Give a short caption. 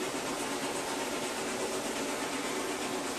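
Norfolk & Western Class J 611, a 4-8-4 steam locomotive, running at speed, heard from inside its cab. It makes a steady, loud roar of exhaust, running gear and steam hiss.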